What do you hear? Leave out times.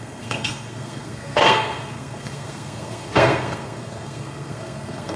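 Kitchenware clattering on a counter: a few light clinks.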